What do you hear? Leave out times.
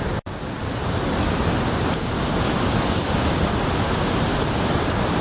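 Steady rush of the Tietê river's rapids and falls, running in flood with rainwater and white with foam.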